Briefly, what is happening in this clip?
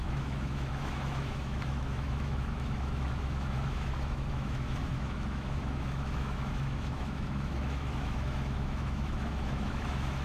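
Boat's outboard motor running steadily at trolling speed, a low drone, with wind on the microphone and water noise around the hull.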